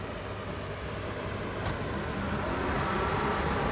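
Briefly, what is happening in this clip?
CFR Class 40 electric locomotive hauling a passenger train of single- and double-deck coaches slowly past the platform, with a steady rumble of the train.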